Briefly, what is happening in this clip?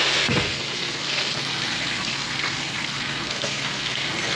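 Water running and trickling as a rug is washed, over a steady machine hum.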